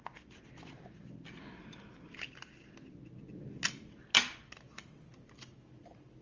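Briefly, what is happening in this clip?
Soft rustling and scratching from handling a small plastic bead-container lid and its paper label.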